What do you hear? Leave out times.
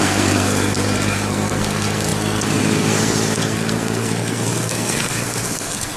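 Motor vehicles passing a bicycle on a wet road.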